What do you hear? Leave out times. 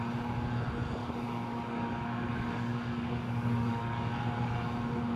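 Self-propelled forage harvester working at full load, chopping grass and blowing it into a trailer, with a tractor running alongside: a continuous, steady engine drone with a constant hum.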